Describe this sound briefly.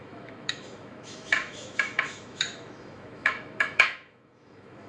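Pastry brush tapping and clinking against the rim of a ceramic bowl of beaten egg: two sharp clicks spaced apart.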